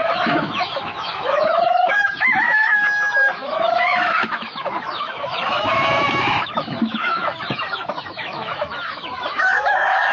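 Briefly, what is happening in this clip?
A large flock of chickens clucking and calling continuously, with roosters crowing a few times.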